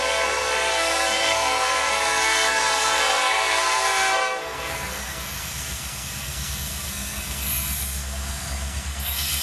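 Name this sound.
train horn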